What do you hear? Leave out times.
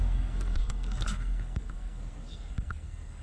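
Scattered clicks and knocks of hard plastic as a Hilti battery charger is handled against its moulded plastic carrying case.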